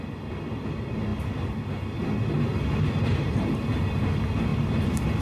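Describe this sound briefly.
Sleeper express train running on the rails, heard from inside the car.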